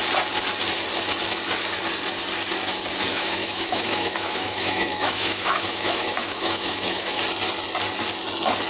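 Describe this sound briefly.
Raw rice filling sizzling as it is sautéed in a non-stick frying pan, with a wooden spatula stirring and scraping through it and scattered sharp taps against the pan.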